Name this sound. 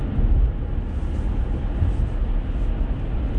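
car interior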